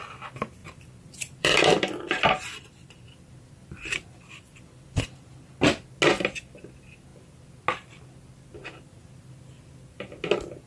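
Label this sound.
craft handling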